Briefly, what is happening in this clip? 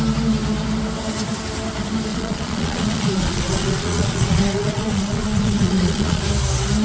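Small petrol engine on garden power equipment running continuously at working speed, its pitch wavering slightly as the load changes.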